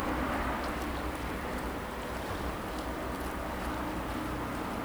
中正橋, Baisha Township - in the Bridge
in the Bridge, Traffic Sound
Zoom H2n MS+XY
Penghu County, Taiwan, 22 October